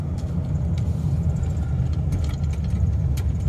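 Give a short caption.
A 1998 Dodge Ram's 5.9 V8 with aftermarket exhaust, driving along and heard from inside the cab as a steady low drone that slowly grows a little louder.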